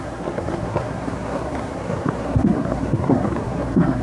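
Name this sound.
knocking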